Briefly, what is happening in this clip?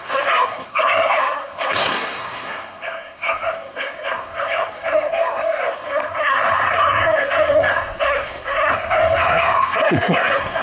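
A pack of beagles baying as they run a rabbit, many hounds' voices overlapping.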